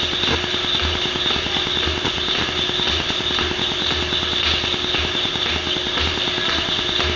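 Jump rope skipping on a rubber gym floor: feet landing and the rope ticking in a steady rhythm of about two beats a second, over a steady background hum.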